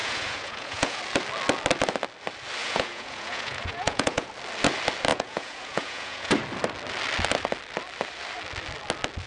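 Fireworks display: sharp cracks and bangs of bursting shells, irregular and often in quick runs, over recurring waves of hissing.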